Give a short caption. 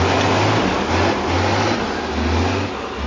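Tatra 8x8 trial truck's turbo-diesel engine revving hard under load as it crawls through mud and sand, the revs rising and falling over and over.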